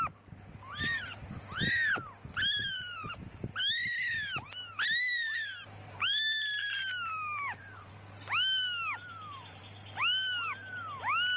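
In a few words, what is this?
kitten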